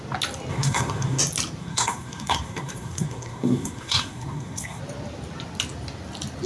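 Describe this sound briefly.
Wet mouth sounds of someone eating fish with his fingers.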